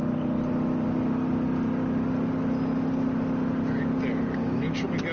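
Pickup truck engine running steadily under load at highway speed, towing a heavy trailer, heard from inside the cab as a loud, even drone. Near the end the drone drops away, as when the transmission is put into neutral before braking.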